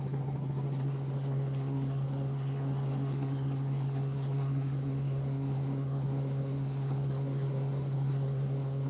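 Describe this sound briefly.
Helicopter's engine and rotor drone heard inside the cabin: a loud, steady low hum with a faint high whine above it, unchanging throughout.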